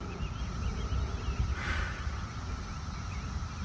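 Outdoor ambience: a low wind rumble on the microphone, with faint bird chirps throughout and a short soft hiss about halfway through.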